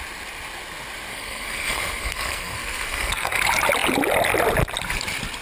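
Fast-moving water on a tube rapids ride rushing and splashing around the camera. About two and a half seconds in it turns into a loud churning and bubbling splash as the camera dips into the water, and it breaks off suddenly about a second and a half later.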